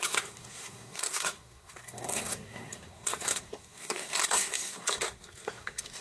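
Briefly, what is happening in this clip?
Alaskan malamute chewing a raw meaty bone, with sharp crunching cracks scattered throughout.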